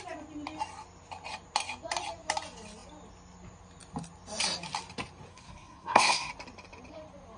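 Spoon clinking and scraping against a small bowl while eating, with a few sharp clinks in the middle and one louder sound near the end.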